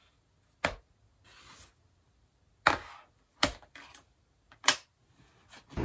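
A MacBook lid being shut and a tablet in a folio case set down on top of it on a desk: four sharp knocks with a few lighter taps between. Near the end a steady rushing noise starts abruptly.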